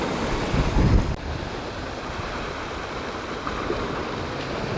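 Sea waves breaking and washing over rocks, with wind buffeting the microphone. A loud low thump about a second in.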